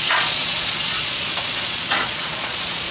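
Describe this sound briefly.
Pork chops and fried rice sizzling on a hot Blackstone steel griddle while a metal spatula flips the chops and scrapes the plate, with a few sharp clicks of the spatula against the steel.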